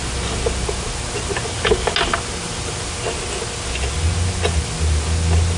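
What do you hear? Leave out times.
Scattered small clicks and taps of hands fitting an H1 HID bulb and its wiring into the back of a headlight housing.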